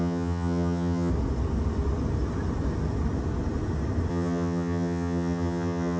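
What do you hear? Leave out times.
Steady in-flight cabin noise of an Airbus A340-300 in cruise. It is an even, unbroken rush of airflow and engines, heaviest in the low bass.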